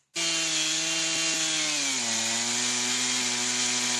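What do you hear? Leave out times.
Large Stihl two-stroke chainsaw in an Alaskan chainsaw mill, running at full throttle as it rips along a Douglas fir log.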